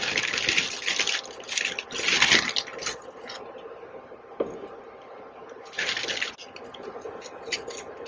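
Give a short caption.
Scallops sizzling in a hot frying pan of herb sauce: a steady hiss.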